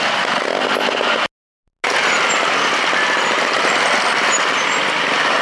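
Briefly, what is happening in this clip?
Trials motorcycle engine running and revving in short bursts.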